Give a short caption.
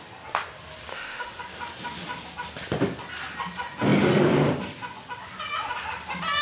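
Chickens clucking in short repeated calls.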